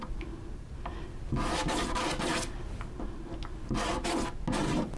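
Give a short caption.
Rubber spatula scraping and rubbing acrylic ink across paper in short, irregular strokes.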